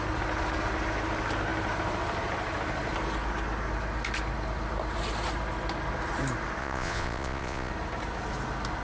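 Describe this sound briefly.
Fishing boat's engine running steadily, a low even drone, with a few sharp clicks or knocks over it.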